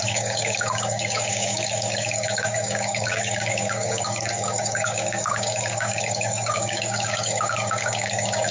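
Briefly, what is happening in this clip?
Aquarium water bubbling and trickling, with air bubbles rising and popping at the surface in a fast, irregular patter, over a steady low hum.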